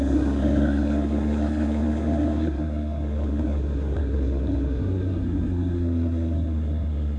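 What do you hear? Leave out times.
CFMOTO 450SR's parallel-twin engine under way, the revs climbing and dropping several times as the bike accelerates and slows.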